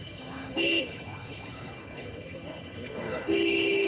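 Vehicle horns in street traffic: a short toot about a second in, then a long, steady, louder blast near the end.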